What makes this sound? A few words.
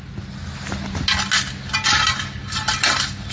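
scraper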